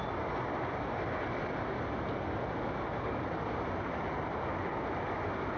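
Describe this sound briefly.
Steady running noise of a light rail train, heard from aboard while it moves.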